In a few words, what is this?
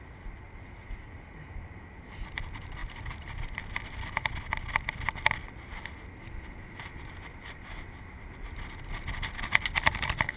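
fishing reel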